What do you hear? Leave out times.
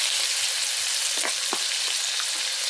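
Meat patties sizzling in hot fat in an aluminium camp pan, a steady hiss with scattered small pops and crackles.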